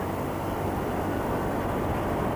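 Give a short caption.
Motorcycle underway: a steady low engine hum under an even rushing noise, slowly getting louder.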